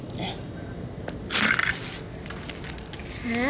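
A half-second burst of rustling and handling noise about halfway through, as a phone is moved about against clothing and fabric. Near the end, a short rising vocal sound.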